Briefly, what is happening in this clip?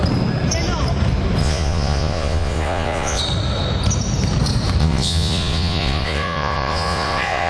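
Basketball game sounds in a large hall: the ball bouncing on the hardwood court and players' shoes giving many short, high squeaks, with voices calling out.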